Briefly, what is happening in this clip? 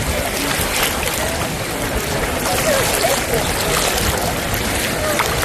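Shallow seawater sloshing and splashing around wading legs, with the chatter of a large crowd of voices.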